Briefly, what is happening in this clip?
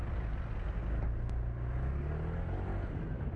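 Motorcycle engine running under way.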